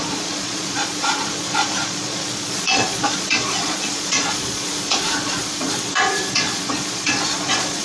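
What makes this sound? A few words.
stirring pan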